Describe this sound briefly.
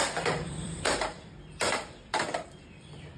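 A hammer repeatedly striking a toy cat coin bank on a stone floor to smash it open.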